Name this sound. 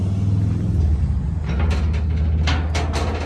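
engine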